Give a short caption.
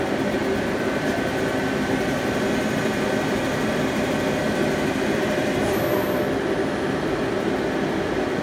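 2006 Okuma ES-L811 CNC lathe running under power, a steady mechanical hum with several held tones.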